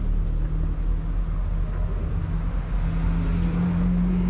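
A car running along the road: a steady low engine drone with road noise.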